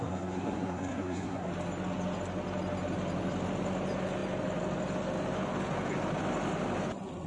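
Tractor's diesel engine running steadily at a constant pitch, working a seed drill. About seven seconds in the sound drops sharply and the deep engine note falls away.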